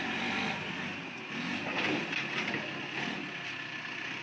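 Backhoe loader's diesel engine running steadily as it works its front bucket in the dirt, with a few sharp knocks about two seconds in.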